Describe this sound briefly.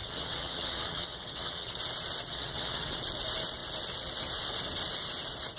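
Heavy rain pattering on a Dodge Ram pickup's windshield and cab, heard from inside, over the steady low hum of the truck's engine and tyres on wet road.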